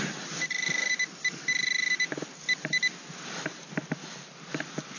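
Metal-detecting pinpointer probe sounding a high steady tone in short and longer beeps as it is pushed into loose dug soil, signalling metal close to its tip. After about two seconds the beeping stops and dry clicks and crackles of soil and straw stubble being handled follow.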